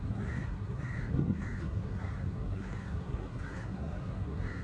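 Crows cawing: a run of short, harsh caws, about two a second, over a steady low rumble, with one low thump about one and a half seconds in.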